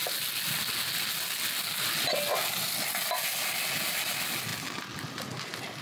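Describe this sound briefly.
Thick Miyazaki beef steaks sizzling loudly in an iron skillet over a campfire, the meat juices spitting and popping.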